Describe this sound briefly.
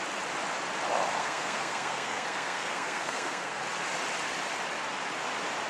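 Small waves breaking and washing onto a sandy shore, a steady even rush of surf.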